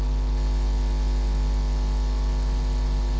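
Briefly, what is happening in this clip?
Steady electrical mains hum: a low drone with many evenly spaced higher tones stacked above it.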